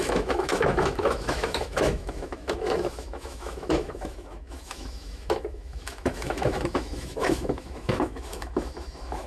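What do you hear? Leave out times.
Plastic housing of a Milwaukee M18 cordless wet/dry vacuum being handled and fitted back together: repeated clicks, knocks and rattles of plastic parts.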